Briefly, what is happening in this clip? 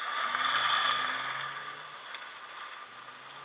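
Rally car driving past on a loose dirt and gravel stage.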